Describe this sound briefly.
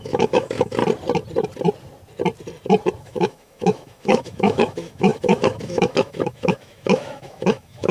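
Young wild boar grunting while rooting in leaf litter.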